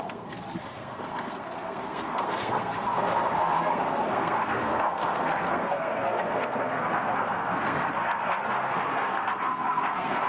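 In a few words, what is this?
jet aircraft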